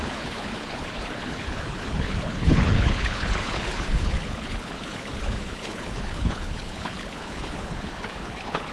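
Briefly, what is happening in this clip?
A shallow, rocky mountain stream running.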